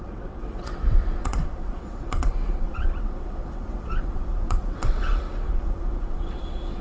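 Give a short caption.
Computer keyboard typing and mouse clicks.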